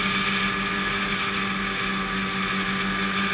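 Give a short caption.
Snowmobile engine running as it travels along the trail.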